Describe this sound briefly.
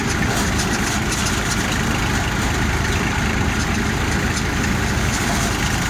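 Kisaan paddy thresher running steadily under load as bundles of rice are fed into its drum, over the continuous running of the tractor engine that drives it, with a fine crackle of straw and grain passing through.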